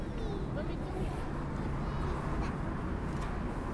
Capturing the sounds down Chatsworth Road through to Elderfield Road
England, United Kingdom, 1 January 2022, 13:28